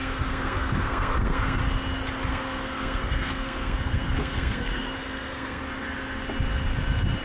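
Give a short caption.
A steady low machine hum with wind buffeting the microphone in irregular gusts.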